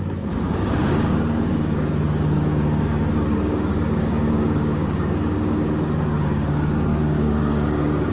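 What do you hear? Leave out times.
Husqvarna TS242XD riding mower running.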